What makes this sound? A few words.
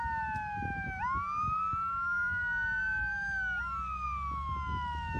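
siren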